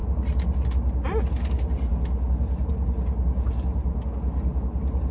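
Steady low rumble inside a Rolls-Royce's cabin, with light crinkles from a paper food wrapper and a short hum from the eater about a second in.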